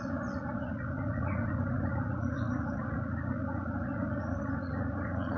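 Steady low hum of a mass of honeybees crawling and flying about their opened nest, with a few faint bird chirps over it.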